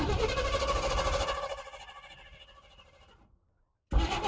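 Carbureted engine of a squarebody Chevrolet service truck firing and running briefly on fuel squirted into the carburetor by hand, then dying away within about three seconds; it fires again abruptly near the end. It only catches on hand-primed fuel, which the crew take as a sign it isn't getting fuel on its own.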